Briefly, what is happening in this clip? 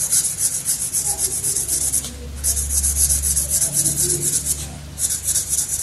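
Pencil shading on paper.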